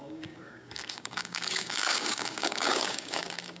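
Foil trading-card pack wrapper crinkling as it is opened and handled, a dense crackle starting about a second in and dying away shortly before the end.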